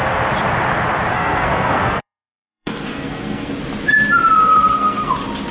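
Steady outdoor background noise that cuts out abruptly, then a person whistling a short descending tune: a brief high note, a longer note sliding slightly lower, and a final lower note held to the end.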